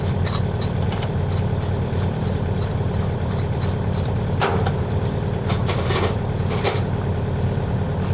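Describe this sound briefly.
An engine idling steadily throughout.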